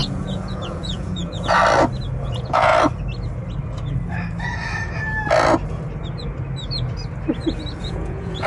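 Broody hen giving about five short, harsh clucks spaced a second or more apart, over frequent high peeping from the chicks beneath her.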